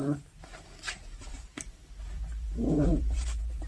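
Mini Goldendoodle puppy giving short play growls over a plush toy, one right at the start and another about three seconds in.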